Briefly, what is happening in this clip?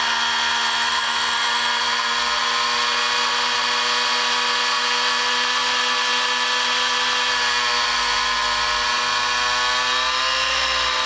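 A 600-size nitro RC helicopter's glow engine runs steadily at idle.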